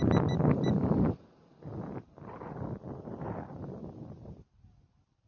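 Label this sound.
wind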